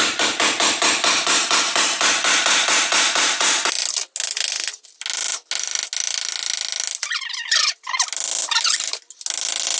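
Hammer tapping a chisel against ceramic wall tiles in a fast, even run of about five light blows a second, chipping the tiles off. About three and a half seconds in, the blows give way to scraping strokes of the chisel over the tile and adhesive, about a second each with short pauses, some of them squeaking.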